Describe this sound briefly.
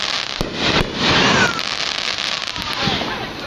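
Aerial firework shells bursting overhead: a loud burst.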